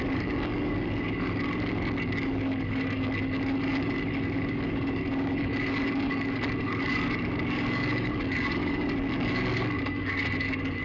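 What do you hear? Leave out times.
Midwest Modified dirt track race car's V8 engine at racing speed, heard loud from inside the cockpit.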